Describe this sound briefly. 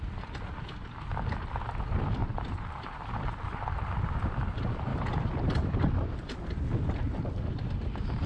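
Steady wind buffeting a bike-mounted camera's microphone as a bicycle rides along a rough dirt double-track, with a constant low rumble.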